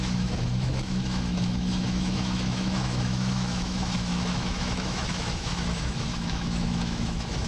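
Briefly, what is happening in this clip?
Off-road vehicle running at low speed through an unlit rock tunnel and out onto a rough mountain track, a continuous engine and tyre rumble.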